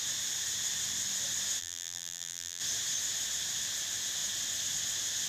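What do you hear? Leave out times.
A steady insect chorus: a continuous high-pitched drone in several pitches that holds without a break.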